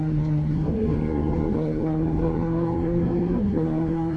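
Kawasaki Z1000 motorcycle's inline-four engine running under way, its pitch slowly rising as the bike gathers speed. The tone breaks briefly about half a second in and again about three and a half seconds in, with wind rumbling on the microphone underneath.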